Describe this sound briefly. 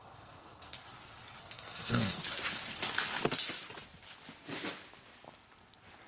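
Feral hogs right close.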